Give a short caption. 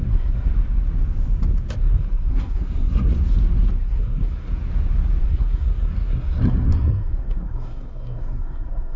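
A car driving, a steady low rumble of tyres and engine on the road with a few light clicks.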